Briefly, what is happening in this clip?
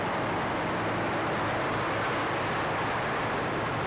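Loud, steady running of a heavy engine close by, a low hum under a constant rushing noise, unchanging throughout.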